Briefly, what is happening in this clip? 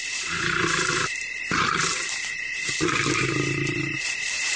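Big cat growling.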